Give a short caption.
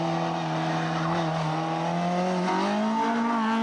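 Race cars' engines revving hard through a cone slalom. The engine note climbs and falls again and again as the drivers accelerate, lift and brake between the chicanes, with a few brief drops at gear changes.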